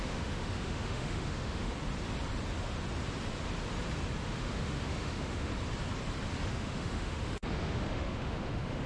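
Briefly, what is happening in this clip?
Whitewater rushing steadily over rocks below a waterfall: an even, unbroken hiss with a deep low rumble underneath.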